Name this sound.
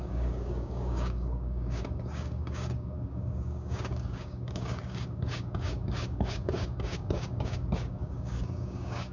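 brush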